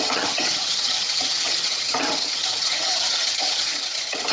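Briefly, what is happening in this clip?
Chopped onion, panch phoron and ginger-garlic paste sizzling in hot mustard oil in a non-stick kadai. A wooden spatula stirs them, scraping and knocking against the pan at irregular moments.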